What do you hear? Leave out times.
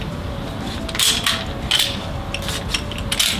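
Sharp plastic-and-metal clicks and clacks of the Secutor Gladius Glock 17 airsoft pistol being handled, in a series with several coming in quick pairs, as the CO2 magazine is swapped for a gas magazine.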